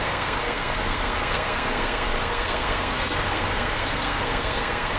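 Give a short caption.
Computer mouse clicking now and then, a dozen or so short sharp clicks at irregular intervals, as surfaces are picked one by one. Under it is a steady hiss of room tone.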